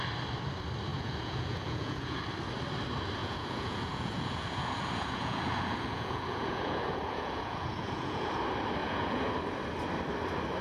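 Wamos Air Airbus A330's jet engines running at high power during its takeoff roll: a steady, even rumble with wind buffeting the microphone. It fades away near the end.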